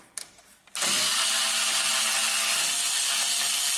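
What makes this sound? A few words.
electric screwdriver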